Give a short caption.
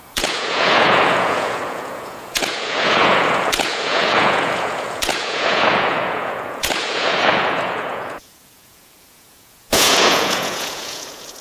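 G-Force Arms AR-12 semi-automatic 12-gauge shotgun being fired in quick succession.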